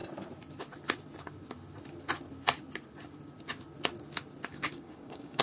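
Metal spoon stirring thick oatmeal in a bowl: irregular clicks and scrapes as the spoon knocks against the bowl's sides.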